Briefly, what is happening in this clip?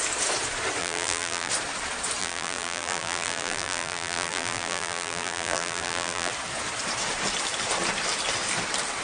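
Steady rain falling, with scattered drops.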